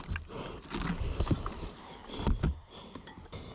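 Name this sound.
motorcycle engine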